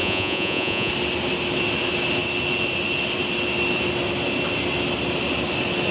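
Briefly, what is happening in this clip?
Steady whir of running woodworking machinery, a high whine over a lower hum.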